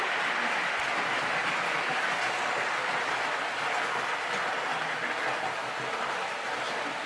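Electric tinplate model train running on metal track: a steady rattling rumble of wheels on the rails with faint clicks, easing off slightly near the end.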